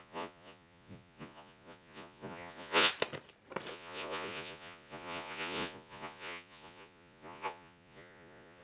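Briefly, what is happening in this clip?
A cardboard trading-card display box being handled and torn open.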